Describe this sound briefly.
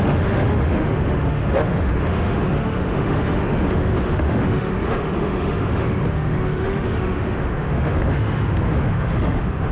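Wind rushing over the microphone of a Rusi Bantul scooter in motion, with the scooter's engine running underneath.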